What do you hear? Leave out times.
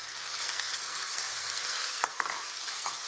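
Bite-sized raw chicken breast pieces sizzling steadily in hot oil in a wok, stirred with a spatula.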